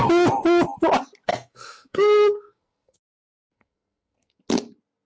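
A person's voice making quick wordless vocal sounds for the first two and a half seconds, ending in a short held note. Near the end there is a single brief sharp sound.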